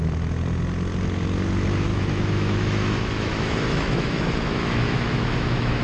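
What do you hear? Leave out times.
Race car engine heard onboard at speed.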